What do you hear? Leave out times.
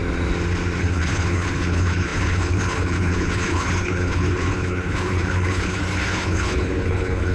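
Motorcycle engine running steadily at cruising speed, heard from a camera mounted on the bike, with wind rushing over the microphone.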